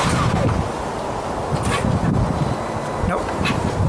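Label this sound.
engine starter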